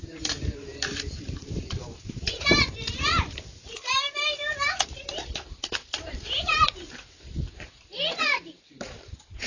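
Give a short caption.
People talking, in speech the recogniser did not transcribe.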